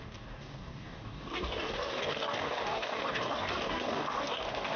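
A pot of thick red chile pork stew (asado de puerco) at a rolling boil, bubbling and popping. About one and a half seconds in, the sound grows suddenly louder and more crackly as the lid comes off the pot.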